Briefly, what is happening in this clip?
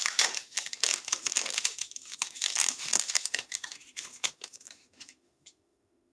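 Foil wrapper of a 2020 Bowman 1st Edition baseball card pack being torn open and crinkled in the hands.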